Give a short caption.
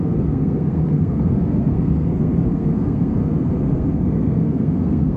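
Steady cabin noise of a jet airliner in cruise, heard inside the cabin: an even, low rush of engine and airflow noise with no change throughout.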